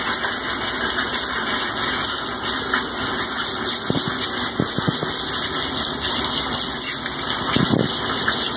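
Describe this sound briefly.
Water hissing steadily from a handheld shower sprayer, rinsing the soap off a wet cat in a bathtub. A few brief sharp sounds cut through it.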